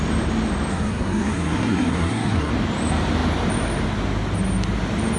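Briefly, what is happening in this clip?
Steady city street traffic noise with a low engine hum that swells and fades.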